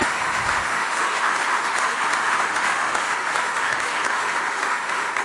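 Audience applauding steadily, a dense, even clapping from a roomful of people.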